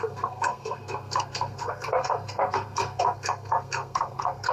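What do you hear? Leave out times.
Gram-flour (besan) batter being beaten by hand in a glass bowl.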